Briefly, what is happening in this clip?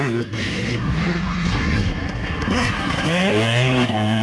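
Enduro motorcycle engine being ridden hard on a dirt track, its pitch repeatedly rising and falling as the rider opens and closes the throttle through the turns.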